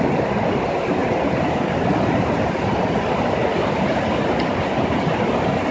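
Shallow mountain river rushing over a rocky bed in whitewater rapids: a steady, full rush of water.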